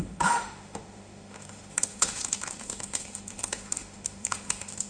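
Thick chicken-and-oatmeal stew glopping and splattering as it is poured from a steel stockpot into a stainless steel bowl: a knock near the start, then from about two seconds in a rapid, irregular run of wet splats and clicks.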